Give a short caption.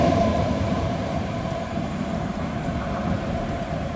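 Locomotive-hauled passenger train rounding a curve close by, its wheels squealing against the rails in several high, shifting tones as the long rake of coaches rolls past, over a dense rumble of wheels on track.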